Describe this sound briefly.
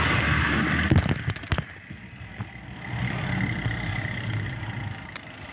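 Riding noise from a bike whose wheel has a soda can caught on it, the can rubbing against the tyre hard enough to smell of burning rubber, mixed with wind on the microphone.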